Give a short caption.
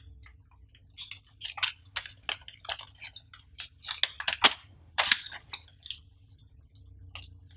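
Clear plastic bag crinkling and paper leaflets rustling as they are handled, in irregular clusters of crackles with short pauses between.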